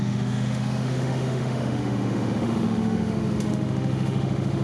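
GAZ-66 truck's engine running at low revs as the truck crawls through deep mud, a steady low drone that rises slightly about two seconds in.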